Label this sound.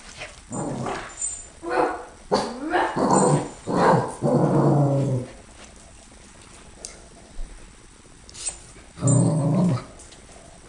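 dog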